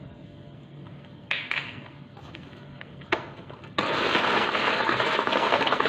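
An electric hand mixer switches on about three and a half seconds in and runs steadily, its whisk beaters whipping a thin egg, sugar, oil and milk batter. A few light knocks come before it starts.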